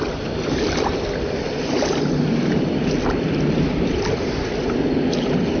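Steady wind buffeting the microphone, a low, even rush, with a few faint clicks scattered through it.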